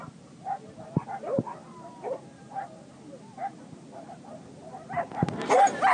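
Dogs barking and yipping in short repeated calls, with two loud barks about six seconds in.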